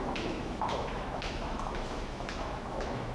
minsk, october square, perechod II - minsk, october square, perechod
Minsk, Belarus, 20 August 2009, 20:40